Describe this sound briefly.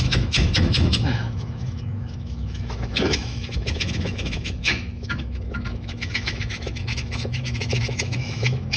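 Hand work on a quick-change rear end at the pinion: metal clicking and scraping.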